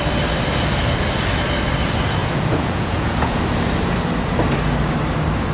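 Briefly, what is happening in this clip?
Steady outdoor traffic rumble, with a faint thin whine from the 12-volt PA-04 electric linear actuator driving the pickup-mounted wheelchair lift arm as it lowers the chair.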